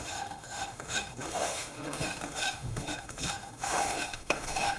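Wooden spatula stirring and tossing paneer cubes and mixed vegetables in a non-stick frying pan, in uneven strokes with small knocks against the pan.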